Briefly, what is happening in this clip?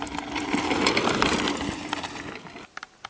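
Mountain bike riding past over a rocky gravel trail: tyres crunching on stones, with many rattles and clicks, growing louder as it comes close.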